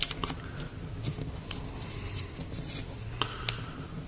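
A euro banknote crinkling and rustling as fingers fold it and tuck it under the origami collar, with small sharp paper crackles, a few at the start and two near the end.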